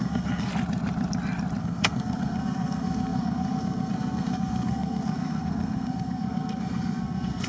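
Outboard motor running steadily at low speed, with one sharp click about one and a half seconds in.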